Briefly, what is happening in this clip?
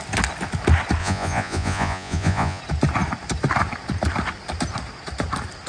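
Hoofbeats of a bay horse trotting under saddle on sand arena footing, a steady run of regular footfalls.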